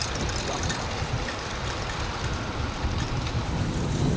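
Wind rushing over an action camera's microphone while riding a bicycle: a steady low rumble.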